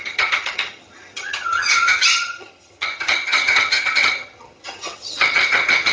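German Spitz puppies yipping and whimpering in four bouts of rapid, high-pitched pulsed cries, with a wavering whine about one and a half seconds in.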